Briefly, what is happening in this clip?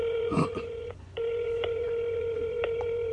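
Ringback tone of an outgoing call heard through a smartphone's loudspeaker.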